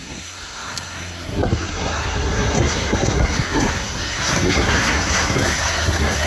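De Havilland Canada DHC-6-300 Twin Otter's twin turboprop engines and propellers on a landing approach. The sound grows louder about one and a half seconds in as the plane comes close, then holds as a steady drone. Wind buffets the microphone.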